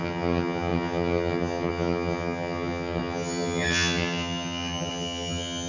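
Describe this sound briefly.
Moscow metro train pulling into the station and braking to a stop: a steady rumble of wheels on rail with a slowly falling motor whine.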